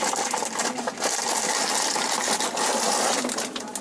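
Clear plastic packaging bag around a phone mount crinkling and rustling as the mount is pulled out of its cardboard box. The crackles are irregular, busiest from about a second in until near the end.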